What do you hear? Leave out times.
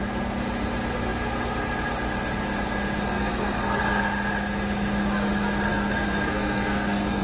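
Wood lathe running at a steady speed, spinning a wooden blank: a constant motor hum with a few steady tones and no sound of a tool cutting.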